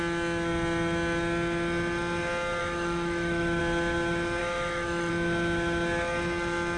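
Electric motor and propeller of an Aerobird RC plane running steadily in flight, heard close up from a camera set into the plane's fuselage: a steady pitched drone that holds nearly level throughout.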